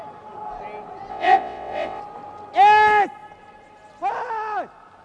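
Curlers shouting sweeping calls at a moving stone: four loud calls, the third held longest and loudest, over the steady brushing of two sweepers on the ice.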